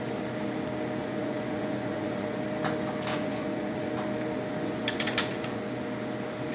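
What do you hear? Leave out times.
Dyna Myte 1007 CNC mill running with a steady hum made of several fixed tones.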